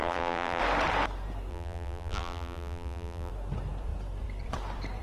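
Arena crowd applauding after a badminton point, cutting off abruptly about a second in. A quieter stretch follows with a few isolated sharp clicks, and crowd voices rise again near the end.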